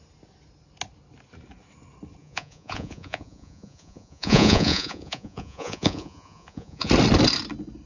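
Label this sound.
recoil starter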